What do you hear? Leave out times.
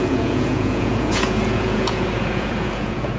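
Hand trowel spreading and patting wet cement over wire mesh: soft wet scraping.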